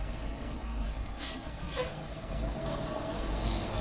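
A heavy road vehicle passing outside, a steady low rumble, which the listener calls really loud.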